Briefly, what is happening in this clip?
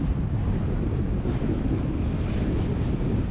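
Steady road and wind noise of a car driving along a street at moderate speed, with wind buffeting the microphone.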